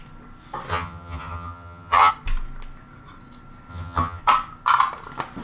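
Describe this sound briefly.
Hands opening and handling a trading card box's cardboard and plastic packaging: irregular rustling, scraping and sharp clicks.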